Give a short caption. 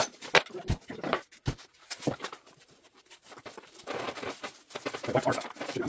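A paint roller spreading a thick coat of rubberized waterproof sealant over plywood.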